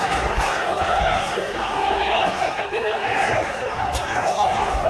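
Ringside boxing crowd, many voices shouting and calling out over one another, with a few sharp knocks, one louder near the end.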